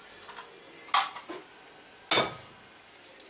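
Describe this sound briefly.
Eggs knocked on the rim of a glass mixing bowl to crack them open, and a wire whisk set down on the counter: a string of sharp clinks and taps.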